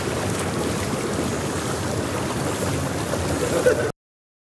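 Hot tub jets churning the water, a steady rushing and bubbling that cuts off suddenly about four seconds in.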